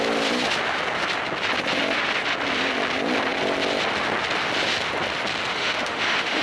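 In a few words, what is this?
motorcycle engine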